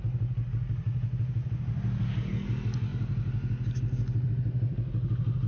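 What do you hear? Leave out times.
Motorcycle engine running steadily under way, heard from the rider's own bike, with wind and road noise.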